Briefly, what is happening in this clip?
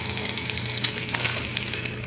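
Battery-operated TrackMaster toy train motors running, a fast steady gear rattle.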